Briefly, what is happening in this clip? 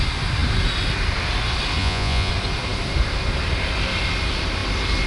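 Jet airliner engines running steadily across the airfield: a continuous low rumble with a faint steady high whine.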